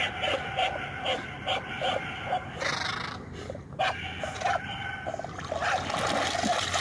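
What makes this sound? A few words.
dog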